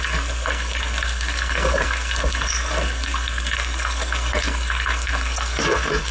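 Hot cooked rice being scooped with a plastic rice paddle into a wooden sushi-rice tub: light scrapes and taps of paddle on tub, with a cluster of louder knocks about five and a half seconds in, over a steady background hiss.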